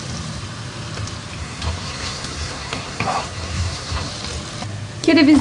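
Cubed potatoes, carrots and onions sizzling in hot olive oil in a pot, with a few soft knocks of a wooden spoon as the vegetables are stirred.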